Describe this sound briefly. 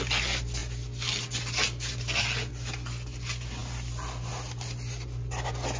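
Foam pipe insulation sleeve being slid and worked along a PEX water line, rubbing and scraping in irregular rustling bursts, over a steady low hum.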